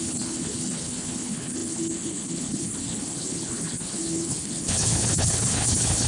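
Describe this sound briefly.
Airbrush spraying paint: a steady hiss of compressed air through the nozzle.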